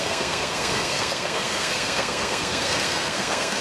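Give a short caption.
A string of empty covered grain hopper cars rolling past at speed: steel wheels on rail making a steady rumble and clatter.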